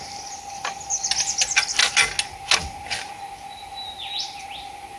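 Sharp metal clicks and knocks from the chainsaw mill's height-adjustment bracket being worked by hand, a quick cluster about one to three seconds in. A bird calls once near the end over a steady high hum.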